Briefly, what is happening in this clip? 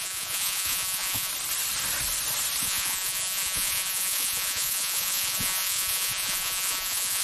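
Small chilge crabs sizzling steadily as they stir-fry in plenty of oil in a nonstick wok, with scattered clicks and scrapes from a silicone spatula turning them. This is the long stir-fry that cooks the crabs through.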